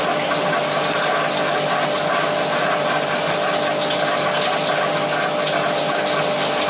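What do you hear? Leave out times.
Marine sump aquarium running: a steady rush of circulating water with a constant pump hum underneath.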